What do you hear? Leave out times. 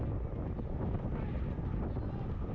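Steady wind rush buffeting the microphone of a camera on a road bike moving at about 23 mph.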